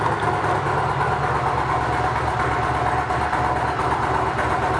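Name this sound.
motorcycle engine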